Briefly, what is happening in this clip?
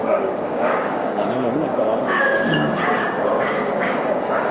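Many voices chattering in a large dog-show hall, with dogs barking and yipping here and there among them.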